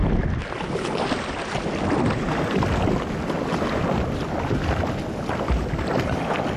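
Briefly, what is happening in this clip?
Whitewater rushing and splashing against a surfboard right beside the board-mounted camera, with wind buffeting the microphone. A steady rush broken by many small slaps of water.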